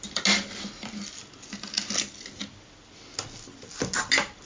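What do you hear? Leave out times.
A metal fork clinking and scraping against a plastic food-processor bowl and a stainless steel mixing bowl as minced sausage meat is scraped out and stirred, in irregular clatters with a couple of short pauses.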